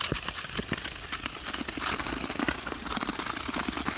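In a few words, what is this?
ice skates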